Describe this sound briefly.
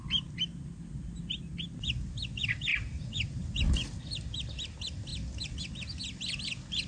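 White-throated kingfisher nestlings begging with rapid, high-pitched chittering calls. The calls start as scattered chirps and thicken into an almost unbroken chatter.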